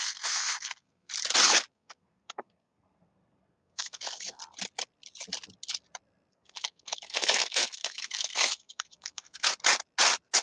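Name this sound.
wax paper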